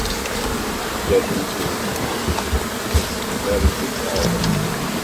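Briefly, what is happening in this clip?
Flies buzzing around an opened elephant carcass, several droning at slightly different, wavering pitches, with a few soft low thumps.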